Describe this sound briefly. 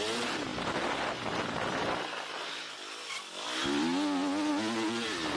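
Motocross bike engine, heard from the rider's helmet, revving up and down as the rider works the throttle through the gears, with wind rushing on the microphone.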